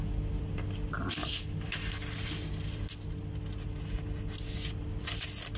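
Pages of a small paper warranty booklet being handled and turned: scattered short rustles and crisp ticks, the sharpest tick about halfway through, over a faint steady hum.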